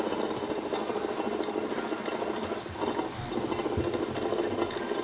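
Thin stream of tap water splashing steadily onto a plastic drain cover in a stainless steel sink. A few dull low thumps come around the middle and again near the end.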